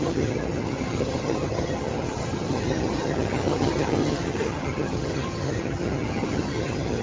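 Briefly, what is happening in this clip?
Freight train rolling steadily past, its cars' steel wheels clacking over rail joints above a constant rumble, with some wheel squeal.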